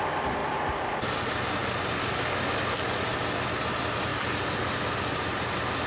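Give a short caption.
Vehicle engine idling with a steady low hum.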